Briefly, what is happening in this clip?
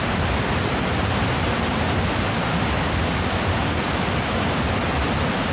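Steady rushing of a mountain stream, an even hiss with no breaks or separate sounds.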